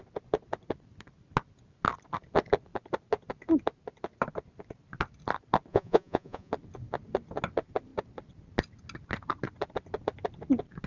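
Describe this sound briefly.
A person chewing and biting into a crunchy, chalky white food close to the microphone.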